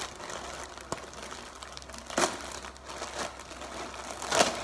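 Clear plastic polybag crinkling and rustling as it is handled and opened to take out a dress. There are louder crackles about two seconds in and again near the end.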